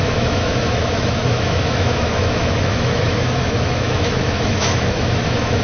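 Pot of chicken soup at a rolling boil, a steady low rumble, with two light clicks about three and a half and four and a half seconds in.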